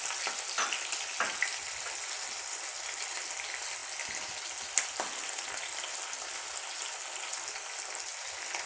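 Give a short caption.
Chopped onions sizzling steadily as they fry in hot oil in a kadai.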